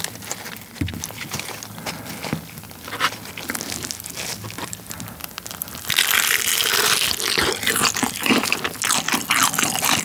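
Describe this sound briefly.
Crispy Kyochon Honey Combo fried chicken, dipped in tteokbokki sauce, being bitten and chewed close to the microphone.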